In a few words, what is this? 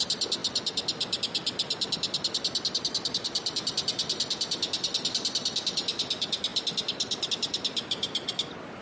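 animal chorus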